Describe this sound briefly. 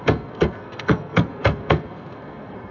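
Hands knocking and pressing the plastic tail light housing of a 2014–2017 Infiniti Q50 to seat it in its mounting: a string of sharp knocks.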